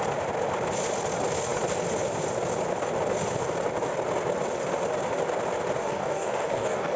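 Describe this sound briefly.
Homemade electric-motor corn sheller running, with a steady mechanical rattling clatter and brief sharper rattles now and then. The newly fitted paddles run without any scraping.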